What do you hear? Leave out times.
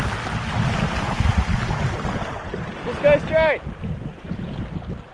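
Wind buffeting the microphone over the rush and slap of choppy sea water around a paddled sea kayak, with the splashes of paddle blades.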